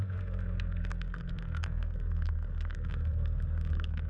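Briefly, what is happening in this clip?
Motorboat engine running steadily.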